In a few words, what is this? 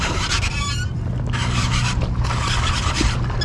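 fishing reel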